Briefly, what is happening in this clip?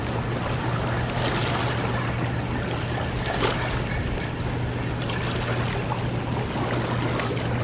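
Turbulent tailwater below a dam rushing and lapping over shoreline rocks, with wind on the microphone and a steady low hum underneath.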